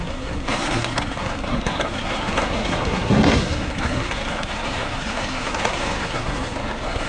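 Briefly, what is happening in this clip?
Rain pattering steadily on a car's roof and windows, heard from inside the car.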